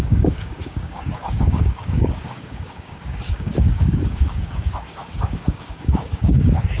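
Fingers rubbing over an oil-pastel drawing on paper to blend the colour: an irregular dry rubbing with soft thuds and a hiss that joins in about a second in.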